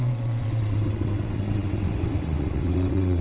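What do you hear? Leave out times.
Kawasaki motorcycle engine pulling through the revs on the move.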